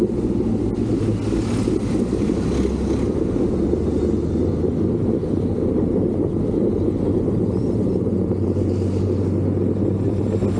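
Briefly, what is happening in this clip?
Steady low rumble of a moving vehicle's engine mixed with wind buffeting the microphone, unbroken throughout.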